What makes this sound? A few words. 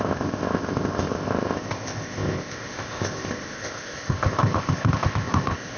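cat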